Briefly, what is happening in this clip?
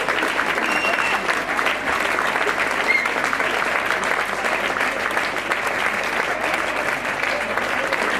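Audience applauding steadily throughout.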